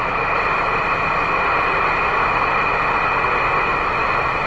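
CB radio receiver hissing with steady static on an empty channel between transmissions, the squelch left open so the band noise comes through the speaker.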